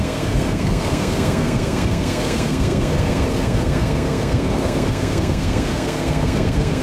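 Motorboat running under way across choppy water: a steady engine drone mixed with water rush and wind buffeting the microphone.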